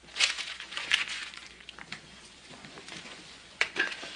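Paper crumpling and rustling in irregular crackles, the loudest about half a second and a second in, with fainter ones after and another pair near the end.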